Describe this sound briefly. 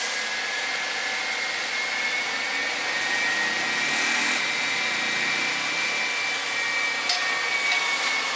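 Hydraulic lifting gear of a straddle-type car-lifting tow truck whining steadily over the running truck.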